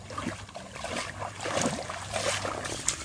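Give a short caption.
Footsteps wading and splashing through shallow paddy water and wet grass.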